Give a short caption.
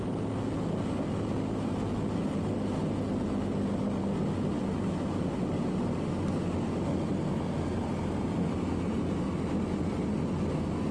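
A Lisunov Li-2's twin Shvetsov ASh-62IR nine-cylinder radial engines and propellers running steadily on final approach, heard from inside the passenger cabin as a loud, even drone.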